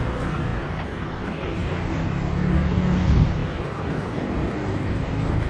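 Steady low rumble of road traffic, swelling as a vehicle passes about two and a half to three and a half seconds in.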